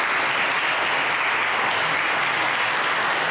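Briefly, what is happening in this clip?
Audience applauding steadily in a church hall, a dense even clapping that holds its level throughout.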